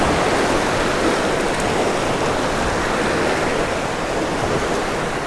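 A steady, even wash of water and wind noise, rising and falling slightly, with no engine tone or distinct splashes.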